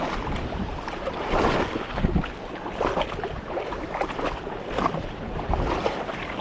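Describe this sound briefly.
Sea water splashing and sloshing in irregular surges as a person wades through deep water among rocks, with wind noise on the microphone.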